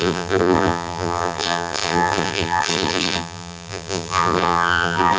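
Irregular clicks and knocks of a screwdriver and hands working a screw into a plastic bracket on the back panel of a flat-screen TV, with one sharper knock about two and a half seconds in.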